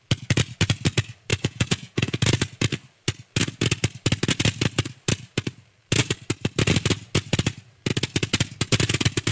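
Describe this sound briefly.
Kimbolton 'Obelisk' 300-shot firework cake (30 × 12 mm tubes of brocade crown comets) firing its comets in a loud, rapid string of shots.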